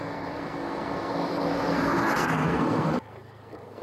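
Honda Vario 125 scooter being ridden: a steady engine hum under road and wind noise that swells louder about two seconds in. A little after three seconds it cuts off abruptly to a much quieter low hum.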